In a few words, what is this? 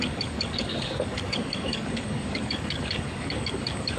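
heron chicks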